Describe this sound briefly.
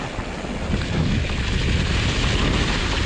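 Wind rushing over the microphone with a heavy, steady low rumble from riding a Trek Farley 7 fat-tyre mountain bike over rough, wet trail.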